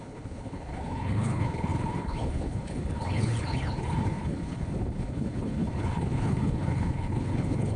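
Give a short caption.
Bajaj Pulsar NS160 motorcycle's single-cylinder engine running under way, a steady low rumble whose pitch rises and falls now and then.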